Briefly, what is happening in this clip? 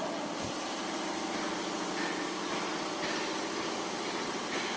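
Truck engine idling steadily.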